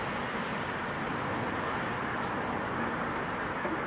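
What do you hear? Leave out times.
Steady city background noise like distant road traffic.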